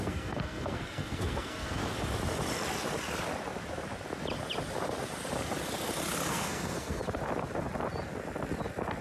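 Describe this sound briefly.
Wind buffeting the microphone of a camera on a moving bicycle, with a rushing road noise.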